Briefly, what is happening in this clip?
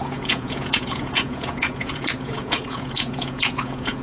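Close-miked chewing of a mouthful of smoked duck meat.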